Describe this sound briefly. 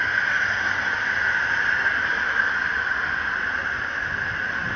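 B Smart electric bicycle riding uphill.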